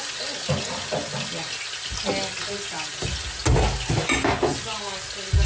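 Pork chops frying in a skillet, a steady low sizzle. Near the end come two loud, heavy thumps a couple of seconds apart, with sharp rattling clicks between them.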